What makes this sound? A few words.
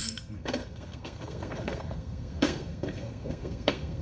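fishing reel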